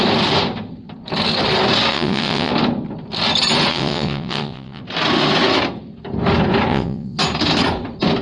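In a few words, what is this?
chain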